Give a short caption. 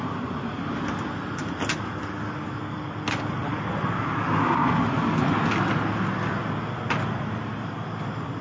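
Steady road-traffic noise, with several short sharp clicks scattered through it.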